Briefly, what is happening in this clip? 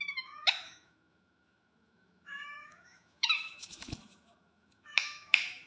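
Young rose-ringed (Indian ringneck) parakeet giving short, repeated raspy begging calls toward an offered hand, in about nine bouts.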